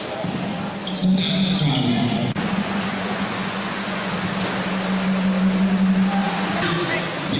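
Basketball bouncing on the court with players' and spectators' voices in a large gym, over a steady low hum. There is one sharp knock about two and a half seconds in.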